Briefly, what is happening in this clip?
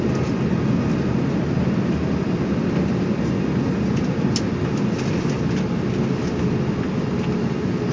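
Steady low rumble inside the cabin of an Airbus A330-300 as it taxis.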